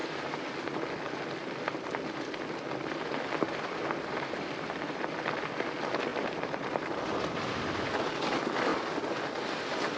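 Fat tires of an electric bike rolling over a dirt trail with small rocks, a steady crunching hiss full of small ticks and crackles from stones under the tread, growing slowly louder.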